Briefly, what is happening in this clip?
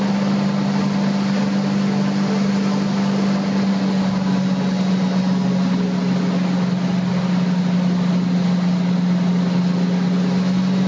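Airboat's engine and propeller running at a steady cruising speed: one loud, constant drone with many overtones, holding the same pitch throughout.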